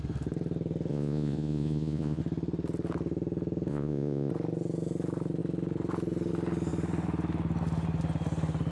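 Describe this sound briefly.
Honda 400EX ATV's single-cylinder four-stroke engine idling steadily, with a few sharp knocks along the way.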